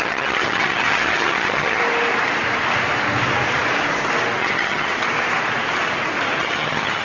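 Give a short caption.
Concert hall audience applauding.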